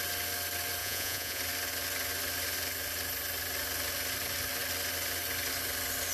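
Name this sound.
lathe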